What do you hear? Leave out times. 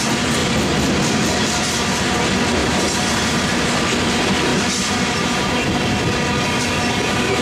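A freight train of loaded covered hopper cars rolling steadily past. It gives a continuous rumble and rattle of wheels on the rails, with a steady ringing drone of several tones over it.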